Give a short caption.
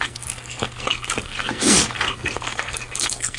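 Close-miked, deliberately loud slurping and chewing of instant ramen noodles by two people, full of wet mouth clicks, with several louder, longer slurps along the way. Chopsticks now and then clink against the ceramic bowls.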